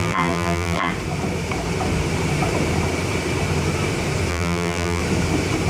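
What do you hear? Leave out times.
Minced meat and onion sizzling in a frying pan on a gas stove, a steady hiss.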